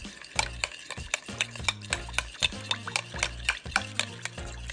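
A utensil whisking an oil-and-lime-juice marinade in a glass bowl, with quick, uneven clicks of the utensil against the glass.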